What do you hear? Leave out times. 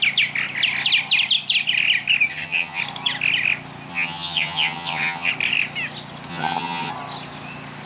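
A swan goose calling with short, repeated honks, amid loud bursts of rapid, high chirping from other birds.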